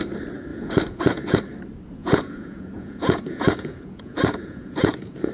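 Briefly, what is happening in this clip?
Airsoft guns firing single shots: about a dozen sharp cracks at irregular intervals, some in quick runs of two or three.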